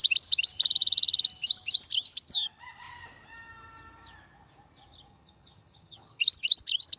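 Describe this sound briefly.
European goldfinch singing.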